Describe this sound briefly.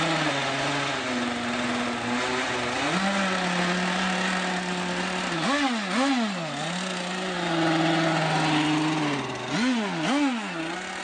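Small gas two-stroke engine of an RC outrigger boat, a Zenoah, idling with a buzzy note and blipped in quick bursts of throttle several times.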